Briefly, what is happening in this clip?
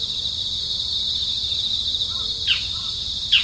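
Insects shrilling steadily at one high pitch.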